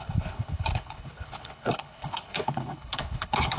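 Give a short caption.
Irregular plastic clicks, knocks and rattles, with a few dull thuds, as a car head unit is pushed into its dashboard housing and jams against the cables behind it.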